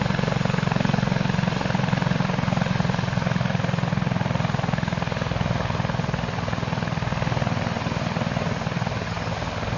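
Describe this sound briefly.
Eurocopter EC145 rescue helicopter running on the ground with its rotor turning. The rotor and turbine noise is loud and steady.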